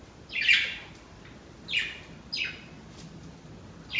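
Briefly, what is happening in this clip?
Budgerigars chirping.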